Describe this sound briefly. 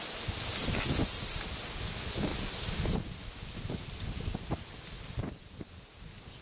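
Honey bees buzzing around open hives and a feed pail, a steady hum.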